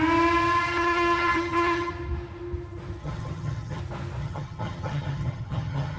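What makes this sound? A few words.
train whistle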